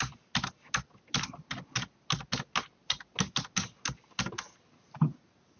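Typing on a computer keyboard: a quick, uneven run of keystrokes, about five a second, that stops about four and a half seconds in.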